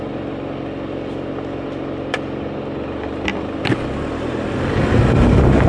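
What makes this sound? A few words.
car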